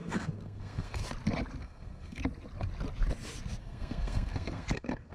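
Creek water splashing and sloshing right at the microphone in a series of irregular slaps, over a low wind rumble.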